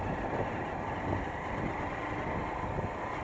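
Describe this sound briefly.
A small motorcycle's engine running while being ridden through town streets, with wind buffeting the microphone.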